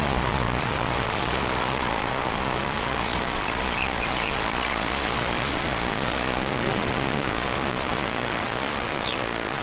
東興, 新社村, Fengbin Township - the waves
Small towns, Traffic Sound, Sound of the waves, Very Hot weather
Zoom H2n MS+XY